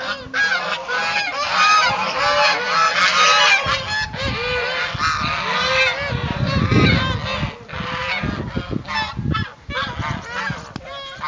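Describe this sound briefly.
A flock of white domestic geese honking continuously, many overlapping calls.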